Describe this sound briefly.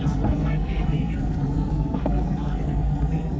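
Steady rush of wind across the microphone of a bike-mounted action camera while riding a road bike at speed, mixed with tyre and road noise.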